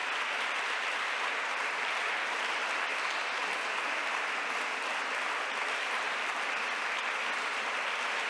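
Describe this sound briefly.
Sustained applause from a large audience, steady and loud throughout.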